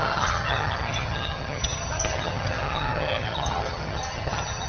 Soundscapes > Urban
PickelballSummerDay September 1 2025 mixdown
An enjoyable soundscape of the unique sounds of pickleball being played at a park in a small, southern Illinois town. Recorded on Monday September 1 2025. Equipment: Recorder Sound Devices Mixpre 3 ii Mics- Sennheiser MKH 8020 Sennheiser MKH 416
Athletic, Community, Neighborhood, Pickleball